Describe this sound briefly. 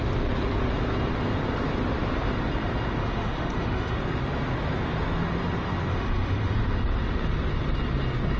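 Siemens Combino tram pulling away from a stop, its motors whining upward in pitch as it gathers speed, over steady road traffic noise.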